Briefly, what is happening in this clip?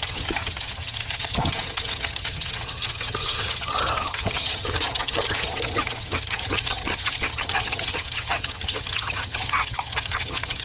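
Mackerel fillets sizzling in oil on a hot electric grill pan: a steady frying hiss with many small crackles and pops.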